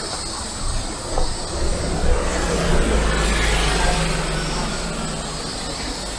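A motor vehicle passing close by: its low rumble builds about half a second in, peaks for a couple of seconds, then fades away over the last few seconds.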